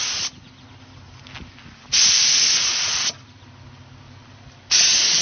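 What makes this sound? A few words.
spray gun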